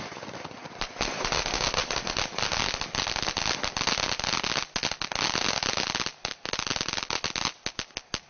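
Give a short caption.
Cutting Edge 'Shipwrecked Fountain' ground firework burning.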